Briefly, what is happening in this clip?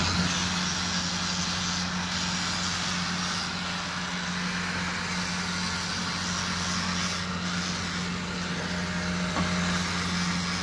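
Handheld angle grinder running with a steady motor hum.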